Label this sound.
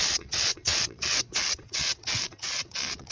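spray gun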